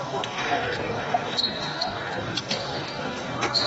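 Table tennis rally: the celluloid ball clicking sharply off paddles and the table, a tick about every half second to second, over faint background chatter.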